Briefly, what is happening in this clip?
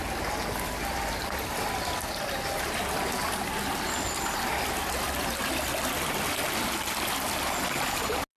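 Water rushing steadily along the open concrete channel of the Nanzenji aqueduct.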